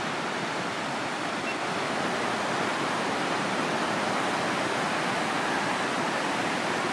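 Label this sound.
creek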